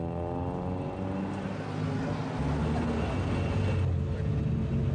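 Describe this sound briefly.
Lowered old car's engine revving through its exhaust.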